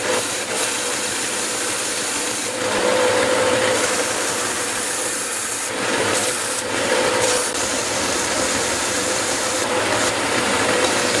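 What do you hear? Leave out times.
Narrow belt sander running while an oak handle is pressed against its belt and shaped: a steady motor and belt hum under a sanding hiss that swells and eases as the wood is pressed on and lifted off.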